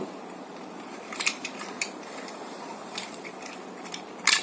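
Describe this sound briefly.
Hard plastic parts of a Tobot Magma 6 toy robot clicking as they are handled and fitted together.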